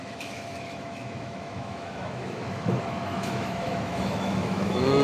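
Steady background din of a busy food stall, with a few short clinks and a brief voice near the end.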